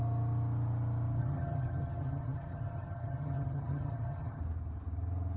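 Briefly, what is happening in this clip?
Engine of a small open side-by-side utility vehicle running steadily as it drives along.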